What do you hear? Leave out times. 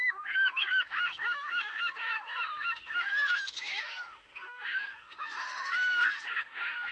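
A flock of birds calling all at once: many overlapping, wavering calls crowded together with no break.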